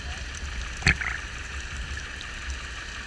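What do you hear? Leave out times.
Underwater ambience picked up by a GoPro in its waterproof housing: a steady low rumble and hiss of the sea with faint scattered clicks.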